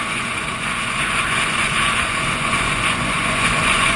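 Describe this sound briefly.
Trail motorcycle engine running under way on a dirt track, with heavy wind rush on the helmet-mounted microphone.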